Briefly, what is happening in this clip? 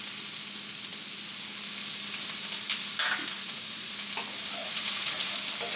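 Diced sweet potatoes and onions sizzling steadily in a nonstick skillet over a gas burner. A few sharp knocks and scrapes come through the sizzle.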